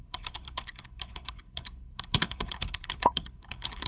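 Computer keyboard typing: rapid, irregular key clicks, a few louder clacks about two and a half seconds in, over a low steady hum.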